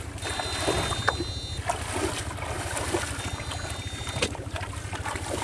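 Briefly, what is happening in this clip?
Water sloshing and splashing as men wade through shallow water. A thin high-pitched whine from the backpack electric fish shocker's unit comes and goes several times.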